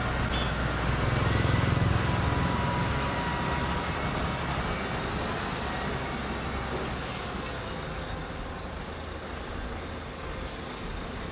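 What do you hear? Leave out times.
Motor vehicle engine and road noise.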